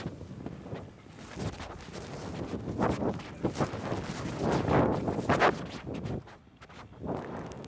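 Battery blower fans of inflatable sumo suits running with a steady rushing noise, mixed with irregular rustles and bumps of the inflated fabric as the wearers walk.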